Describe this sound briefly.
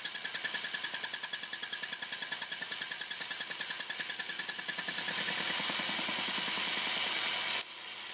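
Atlas lathe taking an interrupted cut.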